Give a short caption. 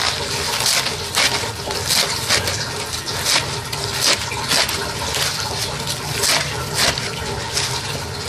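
A kitchen knife chopping bok choy on a metal tray.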